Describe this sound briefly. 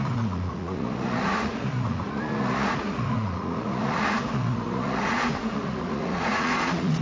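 Suzuki Jimny engine revved hard.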